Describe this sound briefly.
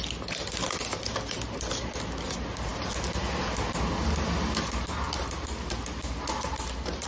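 Cake batter being mixed by hand in a bowl: a utensil clicking rapidly and unevenly against the bowl as it works through the thick flour-and-milk-powder batter.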